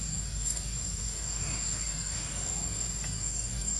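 Steady high-pitched insect chorus, a continuous buzz without breaks, over a low steady rumble.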